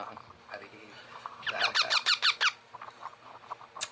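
Baby parrot giving a quick run of high, squeaky calls, about ten short falling notes in about a second, a little before the middle of the clip.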